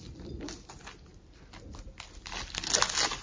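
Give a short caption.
Styrofoam foam beads crackling and crunching under fingers as a handful is scooped from a dish and pressed onto slime.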